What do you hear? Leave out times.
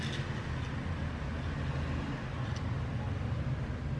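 A steady low rumble of motor traffic or a running engine, with a few faint light clicks.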